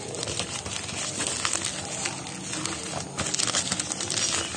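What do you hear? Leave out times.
Thin plastic courier mailer and its bubble-wrap lining being torn open and crumpled by hand: continuous crinkling and crackling, with louder rips now and then.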